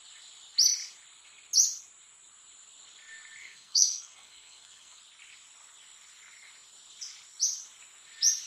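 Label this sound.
birds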